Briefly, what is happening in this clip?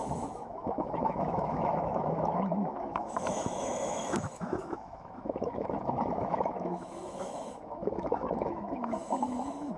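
Scuba regulator breathing underwater: a short hiss with each inhalation.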